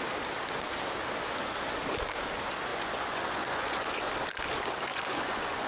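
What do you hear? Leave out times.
Steady rush of fast, high river water, broken by a few brief sharp knocks.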